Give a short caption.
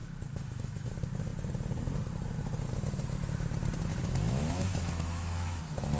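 Trials motorcycle engines idling with a steady low rumble, blipped several times with quick rising revs as riders line up on a rock obstacle.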